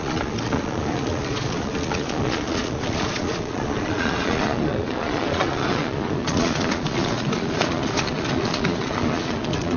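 Aluminium foil crinkling and crackling in a run of small rustles and clicks as hands crimp the sides of a foil pouch shut in a baking pan.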